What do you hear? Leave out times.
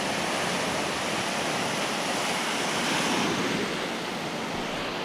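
Surf washing up a shallow beach.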